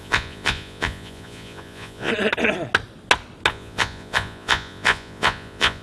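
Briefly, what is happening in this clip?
Adventure Sworn bushcraft knife chopping into a wooden stick.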